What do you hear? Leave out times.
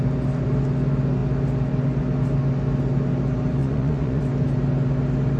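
Steady machine hum, like a kitchen fan or refrigeration unit.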